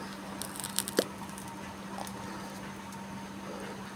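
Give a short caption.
Soldering iron working at a phone battery's protection board, bridging the spot where the fuse was removed: a few faint, scattered small clicks and crackles.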